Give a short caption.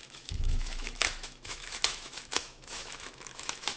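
Plastic packaging bag crinkling and crackling irregularly as a portable Bluetooth speaker is unwrapped from it by hand.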